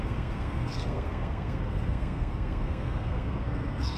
Soundscapes > Urban
Ambience Mexico Street Xochimilco
Ambience in Mexico City in tue Vaqueritos turnaround at the sidewalk with tourist guides from Xochimilco's canal making promotions.
vaqueritos, walla